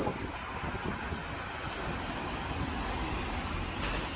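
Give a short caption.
Wind buffeting the microphone over a steady low outdoor rumble.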